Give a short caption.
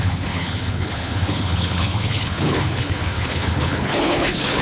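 Racing trucks' diesel engines running at speed, a steady low drone.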